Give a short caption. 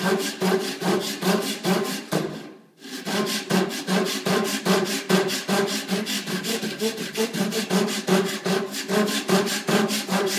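Japanese pull saw ripping lengthwise down a wooden dowel.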